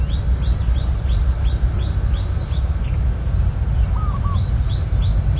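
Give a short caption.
Forest ambience.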